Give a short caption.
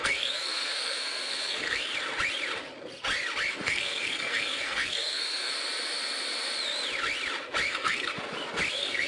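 Electric motor and drivetrain of a Tamiya RC drift car, heard up close from on board: a high whine that climbs and levels off again and again with repeated bursts of throttle, cutting out briefly a few times.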